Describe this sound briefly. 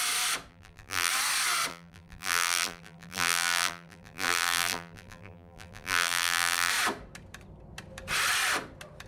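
DeWalt 12V XTREME brushless 5-3/8-inch circular saw making several long cross-cuts in 2x4s, its motor whine dropping as the blade bites.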